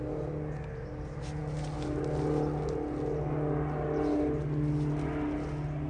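Bedlington terrier digging with its head down in a hole in the soil, giving a run of low grumbling growls, each about a second long with short breaks between them, along with a few faint scrapes of earth.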